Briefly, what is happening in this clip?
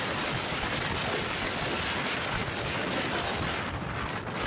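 Strong wind buffeting a phone's microphone: a loud, steady rushing noise.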